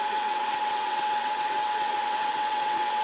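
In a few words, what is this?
alert tone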